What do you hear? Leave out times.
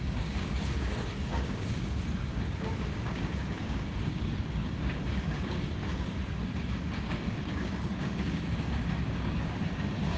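Freight cars of a mixed freight train rolling past: a steady low rumble of steel wheels on the rails with the clickety-clack of the wheels over the rail joints.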